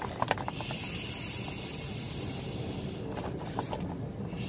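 Air hissing out of a Fego Float air seat cushion through its valve nozzle as the nozzle is pressed, deflating the seat. The hiss stops about three seconds in and starts again near the end.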